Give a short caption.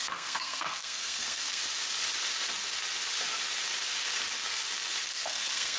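Shredded chicken, diced tomato and Anaheim pepper sizzling steadily in a hot cast iron skillet.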